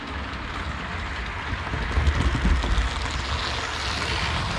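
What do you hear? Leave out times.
Fleischmann model steam locomotive and coaches running along the track: a steady whir of the electric motor and wheels rolling on the rails.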